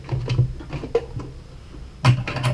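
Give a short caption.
Electric sewing machine stitching in several short runs with pauses between, mixed with small clicks and taps of hands working the machine.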